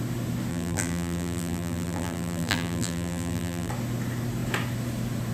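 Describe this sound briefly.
Scattered light clicks and taps from handling, about eight of them.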